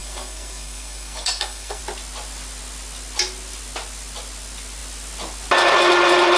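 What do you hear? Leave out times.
A few sharp clicks and knocks.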